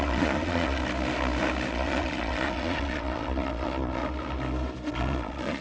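Radio-controlled helicopter flying aerobatics overhead: the rotor blades whoosh over a steady motor hum, fading at the very end.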